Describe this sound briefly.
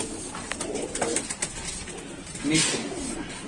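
A loft full of domestic pigeons cooing, a continuous wavering low murmur of many birds, with scattered light clicks over it.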